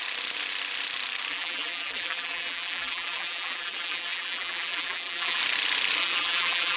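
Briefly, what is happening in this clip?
Cordless 1/2-inch impact wrench hammering continuously on a puller's forcing screw to break a seized rear wheel bearing loose from its hub.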